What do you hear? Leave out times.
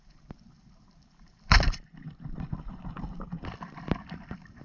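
Underwater sound picked up by a free diver's camera.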